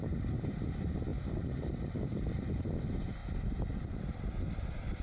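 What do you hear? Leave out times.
Claas combine harvester running as it cuts and threshes soybeans, a steady machine drone with a faint high whine, mixed with fluttering wind rumble on the microphone.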